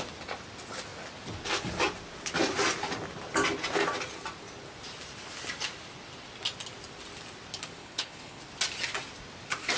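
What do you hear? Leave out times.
Self-adhesive window flashing tape being handled and pressed down across the top of a window.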